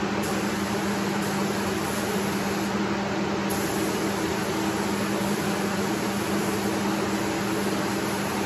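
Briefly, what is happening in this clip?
Steady hum and rushing air of a paint spray booth's ventilation fans, with the hiss of a gravity-feed spray gun laying down paint.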